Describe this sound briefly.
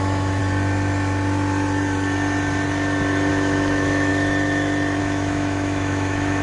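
A 40 hp outboard motor runs at a steady, constant speed, driving a speedboat along while trolling. It is a loud, even drone that neither rises nor falls.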